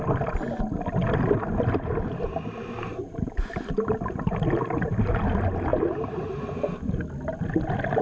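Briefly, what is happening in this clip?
Muffled underwater gurgling and rushing of water and bubbles heard through a submerged camera. It swells and falls.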